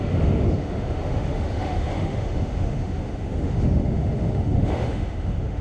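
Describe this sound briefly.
Motorcycle engine running under way, with heavy wind noise on the microphone.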